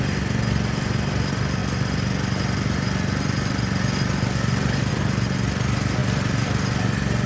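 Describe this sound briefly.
Small petrol engines of a rubber-tracked motorised wheelbarrow carrying a wood chipper, running steadily.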